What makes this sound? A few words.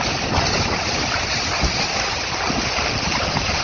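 horse herd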